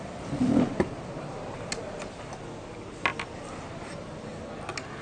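Several sharp clicks and light knocks of tableware at a meal, a metal water bottle's cap and a spoon among them, over a steady room hum, with a short low sound just under half a second in.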